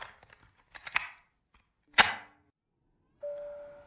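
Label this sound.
cabin chime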